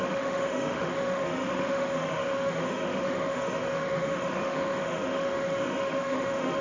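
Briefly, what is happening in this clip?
Yellow electric train, Okayama depot set A06, pulling out and running away along the track.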